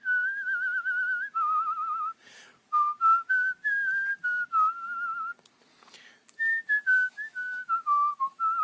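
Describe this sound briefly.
A person whistling a wandering tune in short phrases, separated by brief pauses. Later the notes drop lower and waver rapidly in a warble, ending in a quick upward slide.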